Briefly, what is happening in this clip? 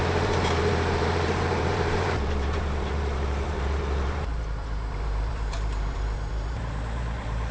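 Fiatagri 160-90 DT tractor's six-cylinder turbocharged 8.1-litre Fiat diesel engine running steadily under load while pulling a four-furrow plough, heard first from inside the cab.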